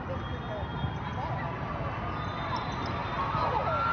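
Indoor volleyball rally on a hardwood court: sneakers squeaking in short chirps as players move, and sharp hits of the ball, over spectator chatter in a large hall. A held high tone comes in louder near the end.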